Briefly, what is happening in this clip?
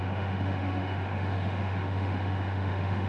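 Truck-mounted borewell drilling rig running steadily while it drills, a deep drone with a rushing hiss as rock cuttings are blown up out of the borehole around the drill pipe.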